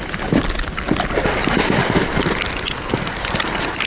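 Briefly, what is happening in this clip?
Snowboard sliding and scraping over packed snow, with wind buffeting the action camera's microphone.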